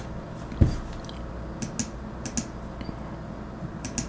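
A few faint computer mouse clicks over near-silent room tone, a soft thump a little under a second in and several sharper clicks around the two-second mark.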